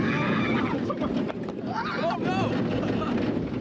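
Wind rushing over the microphone and the rumble of a roller coaster train in motion, with riders' voices crying out twice, near the start and about two seconds in.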